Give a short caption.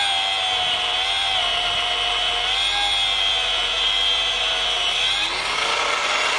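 Angle grinder with a diamond disc pressed into a car tyre's rubber tread, its motor whine dropping in pitch each time the disc bites and rising again as it eases off, several times over. The diamond disc is barely cutting the rubber.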